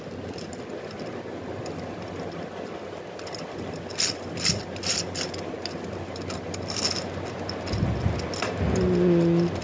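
Plastic gear cube puzzle being twisted by hand: its interlocking gear pieces click and clatter as faces are turned, in irregular bursts from about three and a half seconds in. A brief low hum sounds near the end.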